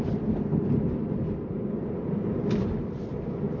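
Road and tyre noise heard inside a Tesla's cabin while it drives at about 40 mph, a steady low rumble, with one brief click a little after halfway.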